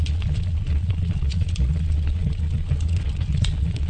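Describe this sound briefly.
A steady, loud low rumble with faint scattered clicks above it.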